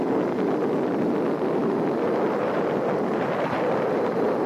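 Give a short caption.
Steady rushing wind and road noise on the microphone of a vehicle moving along the road. It keeps an even level throughout.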